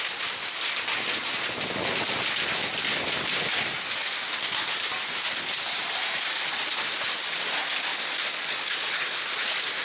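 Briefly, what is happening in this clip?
Heavy hail pelting corrugated roofing sheets: a dense, unbroken clatter of countless small impacts.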